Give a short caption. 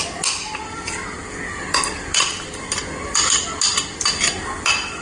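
A spoon clinking and scraping against a bowl and a saucepan as rice cakes and sauce are scraped into the pot. There are a dozen or so sharp, irregular clinks.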